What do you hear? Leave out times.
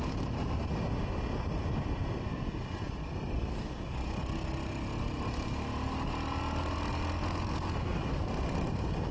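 1979 Yamaha XT500's single-cylinder four-stroke engine running under way, its pitch rising several times as the rider accelerates.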